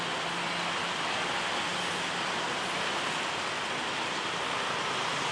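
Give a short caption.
Steady road-traffic noise: an unbroken wash of passing cars and motorbikes.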